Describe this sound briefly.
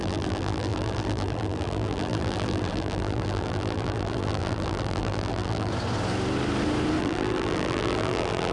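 Crate sprint car's V8 engine at racing speed, heard onboard from the cockpit.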